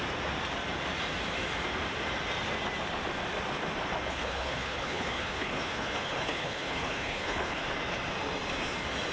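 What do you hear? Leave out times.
Freight train of autorack cars rolling past: a loud, steady rumble of steel wheels running on the rails.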